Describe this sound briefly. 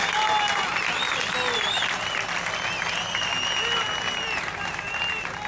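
Audience applauding, with high whistles over the clapping.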